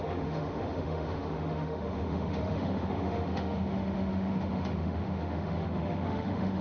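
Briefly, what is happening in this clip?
Cab noise of a DB class E10 electric locomotive under way: a steady running hum with rail noise and faint wheel clicks over the rail joints.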